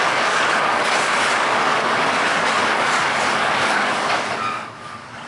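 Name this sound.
garage door opener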